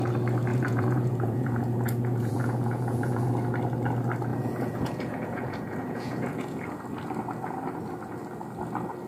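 A pot of beans, thickened with a cornstarch slurry, simmering on the stove with irregular bubbling and popping over a steady low hum, slowly growing fainter.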